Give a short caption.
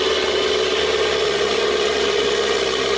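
Mahindra backhoe loader's diesel engine running steadily under load as it pushes sand with its front bucket.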